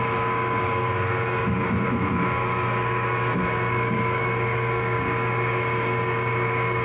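Steady electrical mains hum made of several fixed tones, with a few brief faint sounds about one to two seconds in.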